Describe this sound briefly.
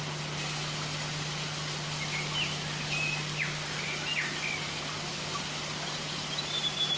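Small songbirds singing.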